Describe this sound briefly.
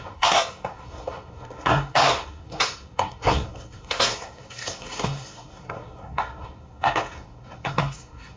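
A sealed hockey card box being unwrapped and opened by hand: irregular rustles, scrapes and knocks of wrapping and box parts, coming in quick clusters with short pauses between.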